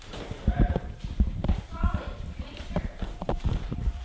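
Irregular thumps and knocks of footsteps and of a handheld camera jostled while being carried at a walk, with a couple of brief bits of voice in between.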